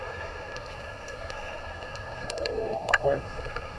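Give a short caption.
Underwater sound picked up by a camera just below the surface.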